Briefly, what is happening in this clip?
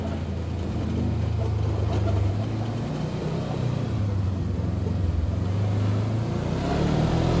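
Kawasaki side-by-side UTV driving up a dirt track toward the listener.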